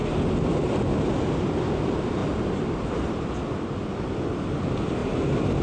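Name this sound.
surf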